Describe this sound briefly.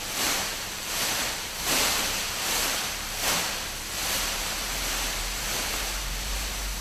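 Large sheets of clear plastic sheeting rustling and crinkling as they billow.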